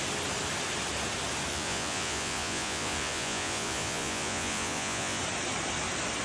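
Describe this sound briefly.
Yoro Falls, a tall waterfall, making a steady, dense rushing hiss as it plunges onto rocks and runs down rocky cascades.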